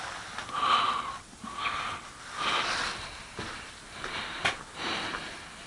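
Soft, irregular rustling of fabric gloves and winter gear being handled, with breathing close to the microphone.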